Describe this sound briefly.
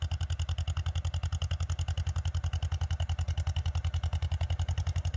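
Vintage John Deere two-cylinder tractor engine running under load while pulling a plough, with an even, rapid pulse. It gets gradually louder as the tractor approaches.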